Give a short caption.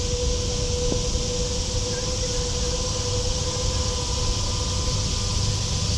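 Outdoor ambience beside a road.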